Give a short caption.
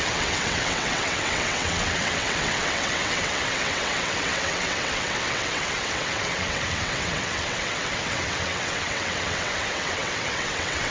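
Heavy rain pouring steadily in a thunderstorm.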